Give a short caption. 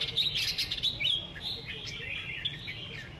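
Two caged red-whiskered bulbuls singing hard against each other: a continuous run of quick, high chirping phrases, with several louder outbursts.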